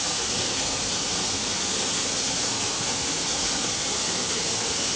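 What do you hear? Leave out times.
Large waterfall, water falling and crashing in a steady, loud rush with no let-up.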